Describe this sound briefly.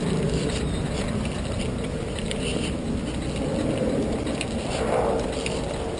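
Steady low outdoor street noise picked up while walking, with a few faint clicks scattered through it.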